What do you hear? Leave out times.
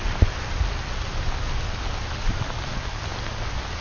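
Steady rain falling: an even hiss with individual drops ticking out a little louder here and there.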